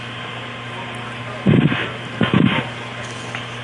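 Launch communications audio feed, band-limited and open between calls: a steady low electrical hum with hiss, broken by two short loud bursts a little before and just after the middle.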